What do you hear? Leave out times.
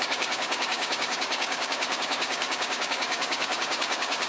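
Air jet loom running while weaving denim: a fast, steady mechanical clatter of picks beating up in quick succession, with a hiss of air over it.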